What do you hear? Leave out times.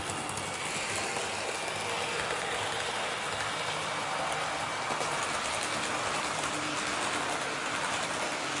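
HO-scale model train running along the layout's track: the Roco NS 1100 electric locomotive and its coaches give off a steady whir and a fine rattle of small wheels on the rails.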